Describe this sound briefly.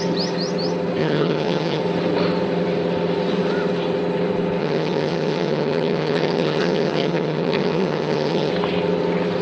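Steady machine hum with several fixed tones under a noisy background.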